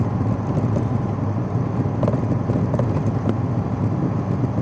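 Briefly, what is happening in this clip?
Steady road and engine rumble inside a moving vehicle travelling at highway speed, a constant low drone with other traffic passing close alongside.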